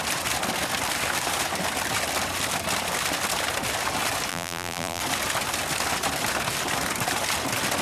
Botanique, Rue Royale, Saint-Josse-ten-Noode, Belgium - Little fountain
Région de Bruxelles-Capitale - Brussels Hoofdstedelijk Gewest, België - Belgique - Belgien, European Union, 19 June 2013